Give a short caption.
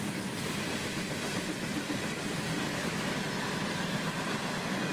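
A long string of Florida East Coast freight hopper cars rolling past at speed. Their steel wheels make a loud, steady noise on the rails.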